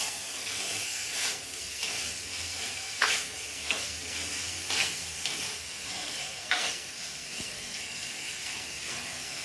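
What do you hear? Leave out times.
Cauliflower and potato pieces sizzling in oil in a metal kadai.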